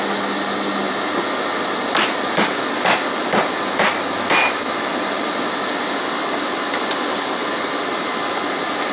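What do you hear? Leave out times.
Hand hammer striking a red-hot steel strap as it is forged around a steel pipe held in a vise. Sharp metal-on-metal blows come in runs of three to six.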